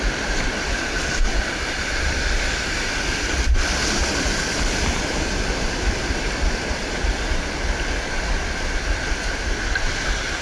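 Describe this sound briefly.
Shallow ocean surf washing and swirling around the legs, with a faint steady high tone underneath and a low rumble on the microphone.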